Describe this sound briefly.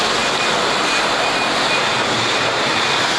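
Self-serve car wash pressure wand blasting water onto a dirt bike's front wheel and fork: a steady, loud hissing spray. A faint high beep repeats at an even pace the whole time.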